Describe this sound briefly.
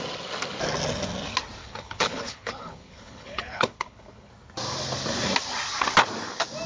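Skateboards rolling on concrete, with sharp clacks of boards popping and landing several times.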